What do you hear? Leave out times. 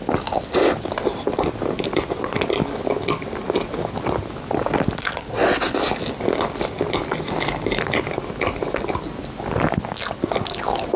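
Close-miked eating of rainbow crepe cake.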